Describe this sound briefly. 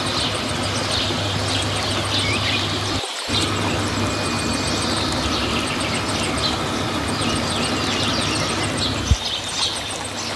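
Aquarium room ambience: the steady low hum of electromagnetic aquarium air pumps, with dense high chirping from small birds throughout and a few brief knocks.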